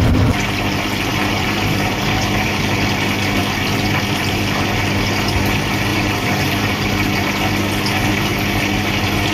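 Aquarium filter running: steady water bubbling and trickling over a low, even electric hum. A short, louder low rumble comes at the very start.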